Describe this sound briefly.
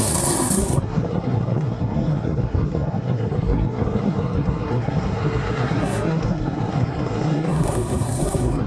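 Go-kart engine running with a steady drone, with wind noise on the microphone.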